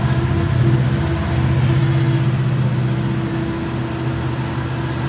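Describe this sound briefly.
Norfolk Southern EMD SD70ACe diesel locomotives, led by the Wabash heritage unit NS 1070, working hard up a grade with a deep, steady engine note.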